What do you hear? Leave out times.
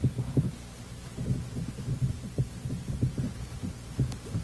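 Low, muffled voices murmuring in the room over a steady electrical hum.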